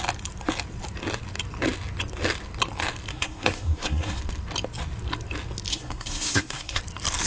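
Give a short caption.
A person chewing crunchy baked pastries close to the microphone.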